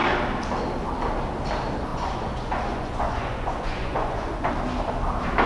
minsk, october square, perechod II - minsk, october square, perechod
Minsk, Belarus, 20 August 2009, 20:40